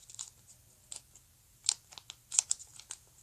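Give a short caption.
Origami paper being folded and creased by hand: faint, scattered crinkles and crisp little crackles of paper.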